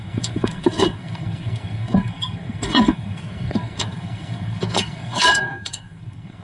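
Cast iron Dutch oven clanking against a steel wire grill grate as it is handled: about half a dozen sharp metallic knocks, some ringing briefly, the loudest about two and a half and five seconds in.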